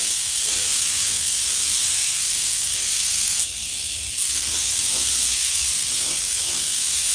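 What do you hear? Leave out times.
Neiko 31207A HVLP mini gravity-feed spray gun hissing steadily as compressed air atomizes paint, with a few short, louder puffs along the way.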